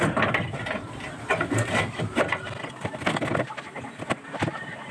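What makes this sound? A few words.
ratchet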